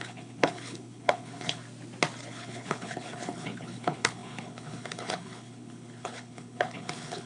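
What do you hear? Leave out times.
A stick stirring a thick glue-and-shaving-foam slime mixture in a plastic bowl: irregular light clicks and taps as it knocks the bowl, over a steady low background hum.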